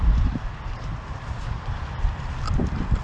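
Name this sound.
footsteps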